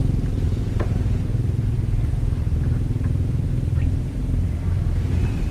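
Heavy truck's diesel engine running steadily, a low rumble, with a few faint ticks over it.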